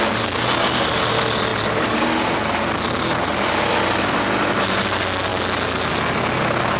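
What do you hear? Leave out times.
Race truck's engine running hard under racing load, heard from inside the cab, its pitch rising and falling.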